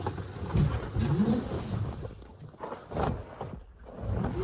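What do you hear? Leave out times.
A heavy tent bag being dragged and handled in the snow.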